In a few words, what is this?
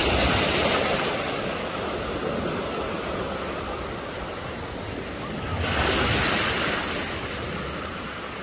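surf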